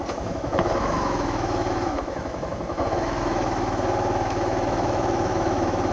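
Motorcycle engine running at low road speed, easing off briefly about two seconds in, then steady.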